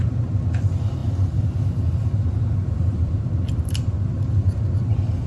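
Steady low background rumble, with a few light clicks as a DC barrel power plug is handled and pushed into a small stepper-driver test board.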